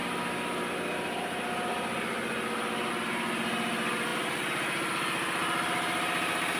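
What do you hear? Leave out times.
Ship's diesel auxiliary engine (generator set) running steadily at speed, a loud even drone with a constant hum.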